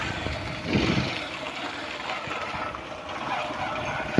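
Motorcycle engine running steadily and fairly quietly while riding, with a short rumble about a second in and a single sharp click near the end.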